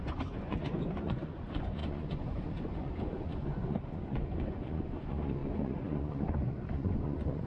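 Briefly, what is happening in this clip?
Narrow-gauge train running, heard from low on the front of the locomotive near the rails: a steady rumble of wheels on track with sharp clicks as the wheels cross rail joints and points.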